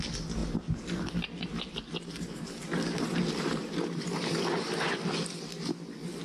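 Footsteps of hikers and pack goats crunching and scuffing along a rocky mountain trail, with many irregular clicks and rustles.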